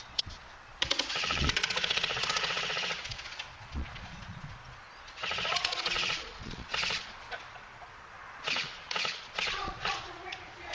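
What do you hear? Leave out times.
Airsoft guns firing bursts of rapid shots in several volleys.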